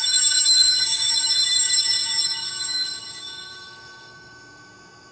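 Altar bells ringing at the elevation of the consecrated host, a bright, sustained ringing with many high tones that shimmers for about three seconds and then dies away.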